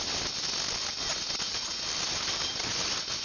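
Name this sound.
cabbing machine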